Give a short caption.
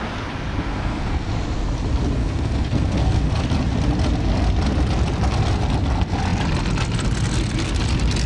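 Vintage tram car 4101 rolling past close by.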